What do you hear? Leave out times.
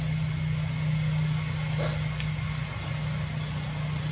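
A steady low motor hum over a faint hiss.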